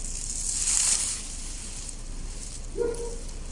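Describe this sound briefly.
Rustling of dry leaves and plants in several brief swells.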